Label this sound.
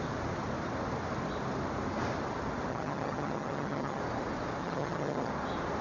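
traffic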